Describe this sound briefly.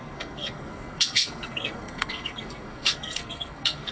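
Small aviary birds, canaries and budgerigars, chirping.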